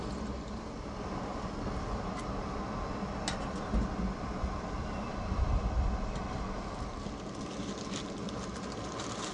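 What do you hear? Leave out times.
Water being poured out for cooking, a steady trickling and filling.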